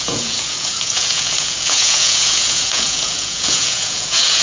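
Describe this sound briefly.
Butter melting and sizzling in hot oil in a stainless steel wok with garlic, ginger and dried chillies, stirred with a silicone spatula that taps against the pan a few times.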